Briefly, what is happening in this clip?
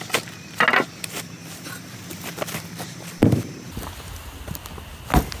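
Heavy weathered timber blocks knocking as they are lifted, carried and set down.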